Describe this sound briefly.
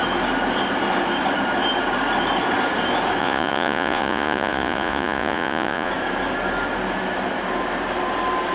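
DB class 612 diesel multiple unit running into the station along the platform.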